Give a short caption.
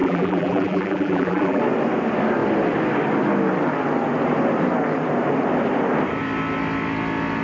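Stock-car V8 engines at racing speed.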